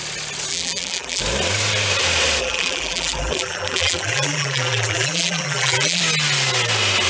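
Ford Focus 1.6 petrol four-cylinder engine (code PNDA) idling, then revved up and down repeatedly from about a second in, its pitch rising and falling several times.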